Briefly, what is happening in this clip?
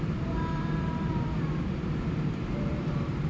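Steady cabin noise inside an Airbus A319 on the ground after landing: the jet engines run at idle under a deep, even rumble with a low hum.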